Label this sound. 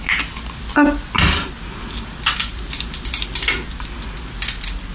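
foil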